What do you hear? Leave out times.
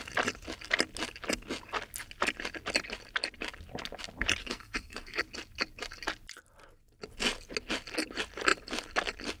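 Close-miked chewing of crispy sweet-sauced Korean fried chicken (yangnyeom chicken).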